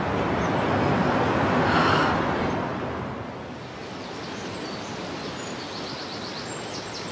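Outdoor ambience: a steady rushing noise that swells about two seconds in and then fades, with faint birds chirping near the end.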